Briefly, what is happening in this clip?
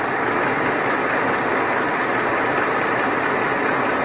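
Steady road and engine noise of a moving car heard from inside its cabin, with a faint, rapid, even ticking running through it.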